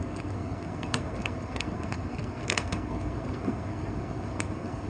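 A kitten eating dry kibble from a stainless steel bowl: scattered sharp crunches and clicks, the loudest a quick cluster about two and a half seconds in, over a faint steady hum.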